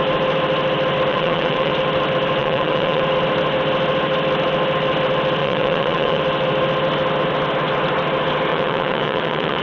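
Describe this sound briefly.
Automatic pocket tissue machine running steadily, a loud, even mechanical noise with a constant hum.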